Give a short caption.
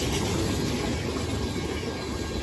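Mixed freight train's cars rolling past at speed close by.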